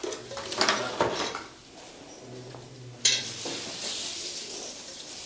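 Hard objects clattering and scraping as they are moved. A sharp knock comes about three seconds in, followed by a couple of seconds of rustling.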